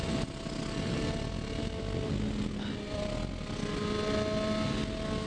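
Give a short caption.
Triumph Daytona 675's three-cylinder engine running at steady revs at road speed, under heavy wind rush on the helmet microphone.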